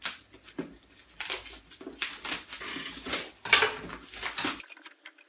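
Cardboard packaging being opened by hand: scraping, rubbing and knocks as a seal is cut and an outer cardboard sleeve is slid off a product box, dying down to a few faint clicks about four and a half seconds in.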